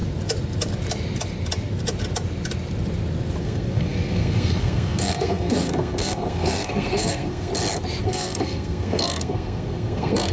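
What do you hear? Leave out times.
Hand ratchet wrench clicking as the nuts on the cable terminals of a snowplow motor solenoid are tightened. It starts with a quick run of clicks.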